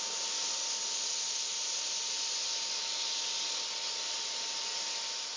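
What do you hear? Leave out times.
Sandblaster nozzle blasting abrasive onto a steel trailer deck.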